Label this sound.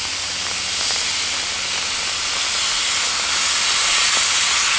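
steam locomotive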